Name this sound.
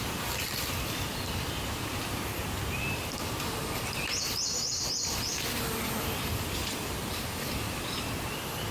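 wildlife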